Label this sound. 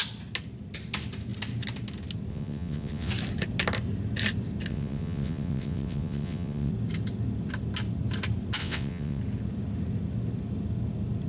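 rifle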